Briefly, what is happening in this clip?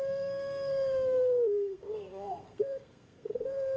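Puter pelung dove (Barbary dove, Streptopelia risoria) cooing.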